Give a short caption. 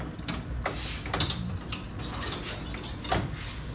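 Stainless steel brake line being drawn through a hand tubing straightener, giving irregular metallic scrapes and sharp clicks as the line is worked straight.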